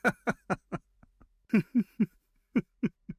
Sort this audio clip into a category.
Sound effects > Human sounds and actions